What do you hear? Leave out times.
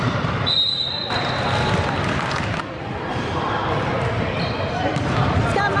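A basketball bouncing on a hardwood gym floor during youth game play, with children's and spectators' voices echoing in the hall.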